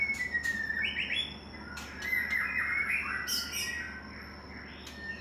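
White-rumped shamas (murai batu) calling: a string of whistled and gliding notes, a burst of rapid harsh chattering in the middle, and sharp ticking calls throughout.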